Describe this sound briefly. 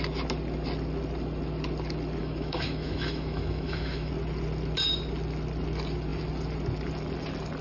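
Chop suey vegetables simmering in sauce in a pan: a steady low bubbling, with a few short sharp clicks now and then.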